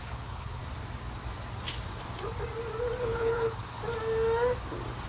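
A hen giving two drawn-out, whining calls in a row, the second shorter, each rising slightly at the end; a single sharp click comes just before them.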